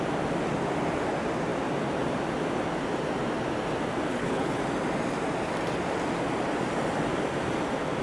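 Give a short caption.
Steady rush of a large, fast-flowing river's current, with rapids downstream.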